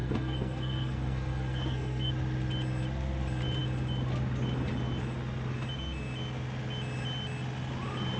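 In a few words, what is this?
mini excavator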